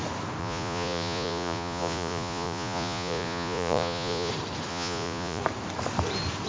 Hill Side, Lancaster, UK - Lancaster Priory Walking Meditation
Walking meditation around the churchyard of Lancaster Priory Church. Recorded on a Tascam DR-40 using the on-board microphones (coincident pair) and windshield.
13 August 2017, ~08:00